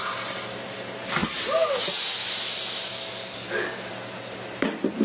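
Liquid pouring from a large plastic jug into a container, a steady hiss. A sharp knock comes near the end.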